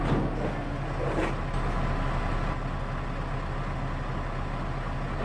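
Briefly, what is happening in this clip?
Scania R650's 16-litre V8 diesel idling steadily.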